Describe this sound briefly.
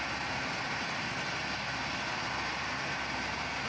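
Leonardo AW189 helicopter's twin turboshaft engines and rotor running on the ground.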